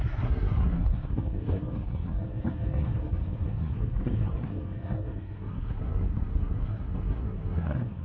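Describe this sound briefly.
Wind rushing over the microphone of a camera mounted on a moving road bicycle: a steady, deep rumble.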